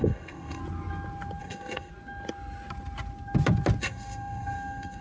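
Scattered clicks and knocks from handling and movement inside a minivan's cabin, with a dull thump near the start and one loud, sharp knock about three and a half seconds in, over a faint steady high hum.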